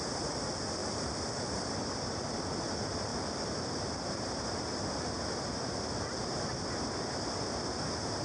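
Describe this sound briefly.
Water pouring over a tiered river weir and churning in the whitewater below it: a steady, even rushing.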